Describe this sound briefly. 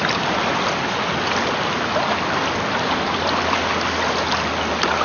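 Shallow river current flowing steadily around a wading angler, a continuous rushing and trickling of water.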